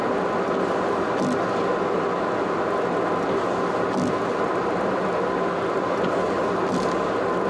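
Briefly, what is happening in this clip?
Car cruising on an expressway: steady road and engine noise with a faint constant whine.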